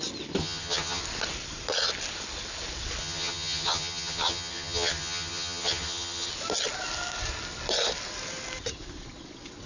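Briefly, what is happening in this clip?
Cooking sounds: a utensil stirring and knocking in a pot, with many irregular sharp clicks and taps over a low sizzle.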